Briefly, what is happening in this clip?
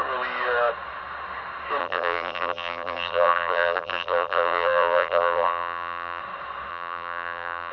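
Voices talking back and forth over a CB radio speaker: thin and narrow in tone, with a steady hiss of static under them.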